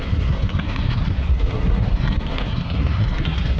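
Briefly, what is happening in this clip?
Wind buffeting the microphone of a camera on a moving bike, a gusty low rumble, over the crackling hiss of tyres rolling on the road surface with many small ticks and rattles.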